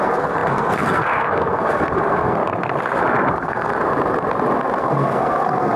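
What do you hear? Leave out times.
Skateboard wheels rolling over stone paving, a steady rough rumble, with several sharp clacks of the board at intervals.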